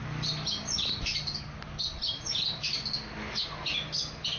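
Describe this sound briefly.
Long-tailed shrike (cendet) singing loudly and at length: rapid, high chattering chirps in the style of fighting Eurasian tree sparrows.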